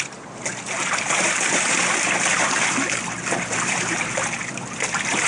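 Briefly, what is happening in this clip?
A domestic goose bathing in a shallow metal tub of water, flapping and dipping so the water splashes and sloshes.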